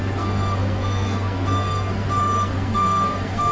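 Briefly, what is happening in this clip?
Warning beeper of a Combilift Combi-CW walk-behind stacker sounding while it travels.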